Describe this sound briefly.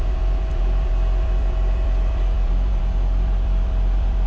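Skid steer's diesel engine running steadily at about 1,300 rpm, heard from inside the cab, with a low drone and a steady whining tone over it.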